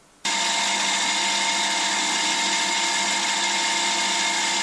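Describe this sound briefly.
A few light clicks.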